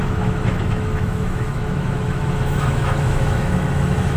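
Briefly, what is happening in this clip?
Excavator's diesel engine running steadily, heard from inside the operator's cab as a constant low hum with a steady higher tone over it.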